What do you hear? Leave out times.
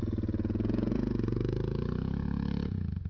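Yamaha Ténéré 700's parallel-twin engine, running through a Yoshimura RS-12 slip-on exhaust, pulling along a dirt trail with its pitch rising and falling.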